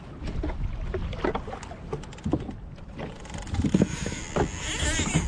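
Water slapping and splashing against a plastic kayak hull in choppy swell, with wind rumbling on the microphone and scattered irregular knocks. A brief high whirring hiss comes in near the end.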